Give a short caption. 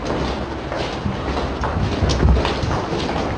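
A class of pupils walking in formation: many overlapping footsteps and shuffling with scattered small knocks, over a steady low hum.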